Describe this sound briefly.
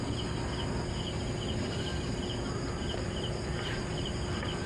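Insect chirping in a steady rhythm of short, repeated pulses over a faint steady hum.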